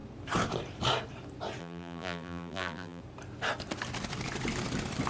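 A small Lhasa Apso–poodle mix dog breathing hard in loud, breathy puffs about every half second. From about two-thirds of the way in, a fast crackling rustle starts close to the microphone as the dog's face comes up against the camera.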